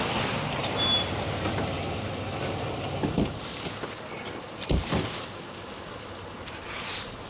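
A car running as it pulls up, its engine and tyre noise dying down after about three seconds. Then come two heavy thumps about a second and a half apart, car doors shutting.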